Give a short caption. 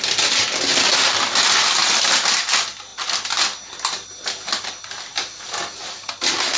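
Sheets of baking paper rustling and crinkling in quick, irregular bursts as they are handled and pressed down into a tart mould around shortcrust pastry.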